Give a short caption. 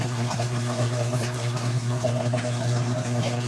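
Tap water running steadily into a kitchen sink while hands wash under it, with small splashes and clicks, over a steady low hum.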